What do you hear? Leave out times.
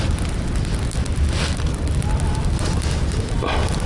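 Coconut-shell embers burning under a grill, with irregular crackles and pops over a steady hiss.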